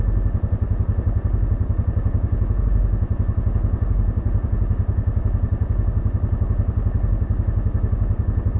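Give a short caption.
Quad bike engine idling steadily, a fast even low pulse.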